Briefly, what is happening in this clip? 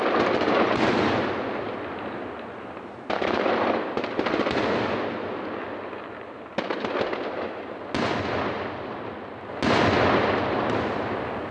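Fireworks going off.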